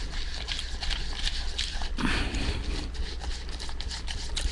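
A utensil stirring and pressing a homemade granola mix of oats, almonds and sunflower seeds with peanut butter in a bowl. Faint crunching and scraping, with many small irregular clicks and a louder scrape about halfway through.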